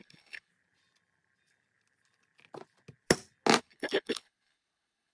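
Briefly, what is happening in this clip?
Leatherworking hand tools at work.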